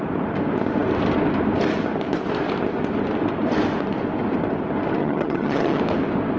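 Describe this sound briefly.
Fireworks and firecrackers going off all at once from many points across a city: an unbroken, dense crackle with frequent sharp bangs, no let-up.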